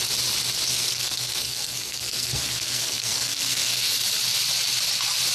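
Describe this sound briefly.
Ham and bacon sizzling steadily in butter with ground pork in a wok, while a metal ladle stirs and clinks against the pan a few times.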